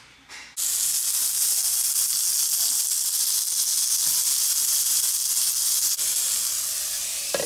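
Raw ground-beef patty with onion frying in a hot cast iron skillet: a steady sizzle that starts abruptly about a second in. A couple of light knocks near the end.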